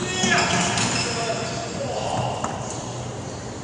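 Court shoes squeaking on a wooden sports-hall floor, with footfalls and a couple of sharp knocks, echoing in a large hall.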